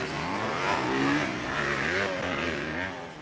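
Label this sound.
dirt bike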